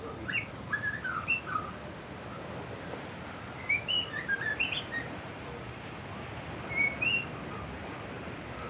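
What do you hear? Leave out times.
Rushing river water hissing steadily.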